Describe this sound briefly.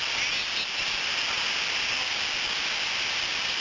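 A steady, loud, high-pitched hiss with no tone or rhythm in it.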